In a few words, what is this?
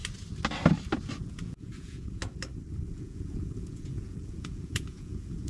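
campfire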